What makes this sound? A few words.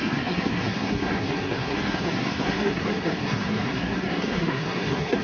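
freight train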